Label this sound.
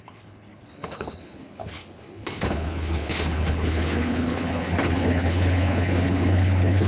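cordless drill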